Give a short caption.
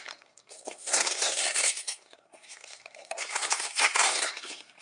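A paper wrapping band and its sticker seal being peeled, torn and slid off a natural leather pencil case.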